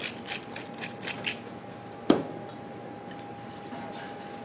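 Hand pepper mill grinding: a quick run of gritty clicks over about the first second and a half. A single sharp knock with a short ring follows a little past two seconds in, and a faint steady tone runs underneath.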